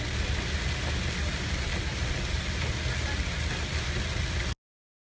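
Steady car-interior noise while driving in heavy rain: a low engine and road rumble with an even hiss of rain on the windshield. It cuts off suddenly about five seconds in.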